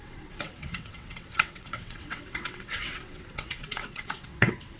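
Whisk stirring thin liquid batter in a mixing bowl: a run of light, irregular clicks and taps of the whisk and spoon against the bowl, with one sharper knock near the end.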